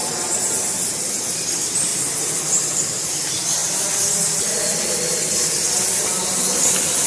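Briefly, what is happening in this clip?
A steady high-pitched hiss, fairly loud.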